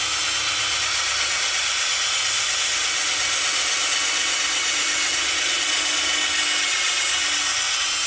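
Cordless drill running steadily at an even speed as a larger bit bores out the broken 8 mm exhaust-stud hole in a VW 1600 dual-port engine's aluminium cylinder head, opening it up before it is tapped.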